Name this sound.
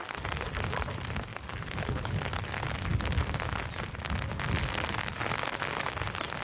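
dog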